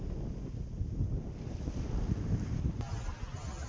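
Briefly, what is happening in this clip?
Strong wind buffeting the microphone over the rush and splash of water along a sailboat's hull in choppy water.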